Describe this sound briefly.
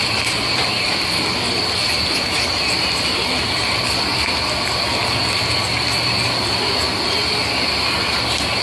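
Crickets trilling steadily in a high, even drone, with scattered faint clicks.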